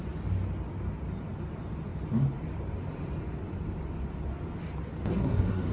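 Steady low rumble of background noise, like distant traffic, with one brief low sound about two and a half seconds in.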